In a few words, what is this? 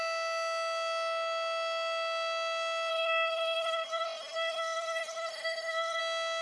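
warning siren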